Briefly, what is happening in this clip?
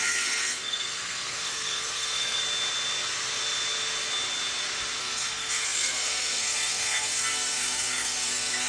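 Handheld electric power tool running continuously with a steady motor whine while abrading a frame's surface.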